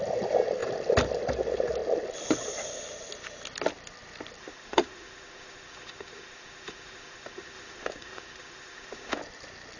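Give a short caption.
Scuba diver breathing through a regulator underwater: a bubbling rush of exhaled air.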